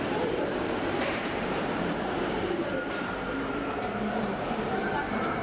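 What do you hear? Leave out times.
Indistinct background chatter of many people in a large indoor hall, a steady hubbub with a few sharp clicks.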